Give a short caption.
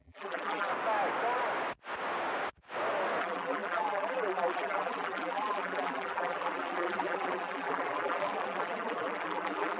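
A CB radio receiving on channel 28 passes a steady rush of static.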